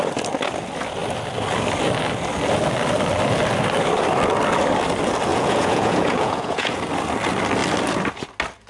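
Skateboard wheels rolling over rough, gritty pavement, a steady grinding rumble, broken by a few sharp cracks of the board hitting the ground. Near the end the rolling drops away, leaving a few clicks.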